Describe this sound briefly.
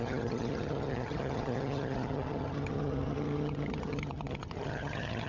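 Yamaha Raptor 660 ATV's single-cylinder four-stroke engine running under way, its note climbing and falling back several times as the rider works the throttle.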